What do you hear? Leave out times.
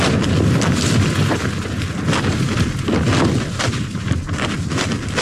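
Strong, gusting wind buffeting a backpacking tent, heard from inside.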